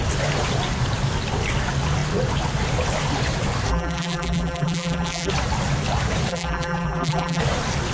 Utena, Lithuania, bridge study
first half of the recording: geophone on the railings of the bridge. seconds half: listening from the bridge with conventional microphones
Utenos rajono savivaldybė, Utenos apskritis, Lietuva